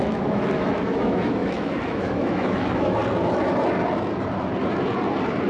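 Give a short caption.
Chengdu J-10 fighter's single jet engine, an AL-31FN turbofan, flying past in a display pass: a loud, steady jet rush whose tone sweeps slowly up and down as the aircraft moves across.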